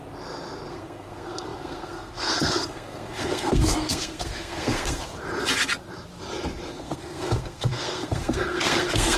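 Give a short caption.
Muffled knocks, bumps and scrapes of PVC conduit being worked through a cramped attic space behind a wall, mixed with a person's heavy breathing.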